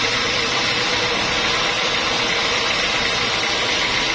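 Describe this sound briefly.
Band sawmill running steadily, its blade ripping lengthwise through a large squared block of mahogany.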